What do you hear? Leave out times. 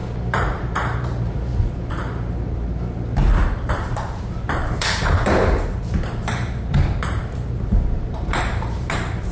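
Table tennis rally: a plastic ping-pong ball clicking back and forth off the paddles and the table in quick, irregular clicks.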